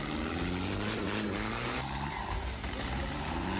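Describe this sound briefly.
Off-road 4x4 engine revving hard under load, its pitch rising in two long sweeps as it claws through deep mud and up a dirt bank.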